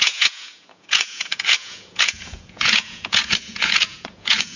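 Merkel RX Helix straight-pull rifle action worked by hand: a string of sharp metallic clicks and clacks in quick groups as the bolt is cycled back and forth and the action is cocked, a function check of the freshly reassembled action.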